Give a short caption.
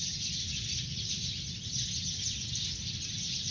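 Dawn chorus: many birds chirping and twittering together from the trees, a dense, unbroken stream of short, high calls. A steady low rumble of background noise runs underneath.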